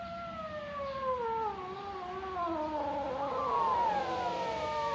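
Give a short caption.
Young kittens meowing.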